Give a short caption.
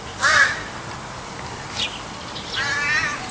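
Crows calling.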